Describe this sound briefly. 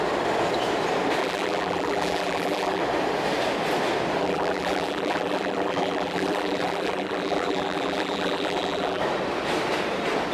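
R62 subway train pulling into a station: a steady loud rumble of steel wheels on rail, with repeated clickety-clack over the rail joints.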